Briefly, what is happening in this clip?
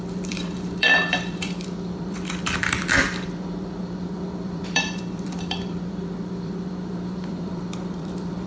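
Dishes and metal utensils clinking: a few sharp clinks that ring briefly.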